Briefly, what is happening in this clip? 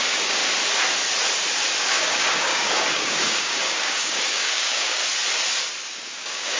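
High-pressure car wash spray wand blasting grime off a Scag Tiger Cub zero-turn mower's engine, a loud steady hiss that breaks off briefly several times.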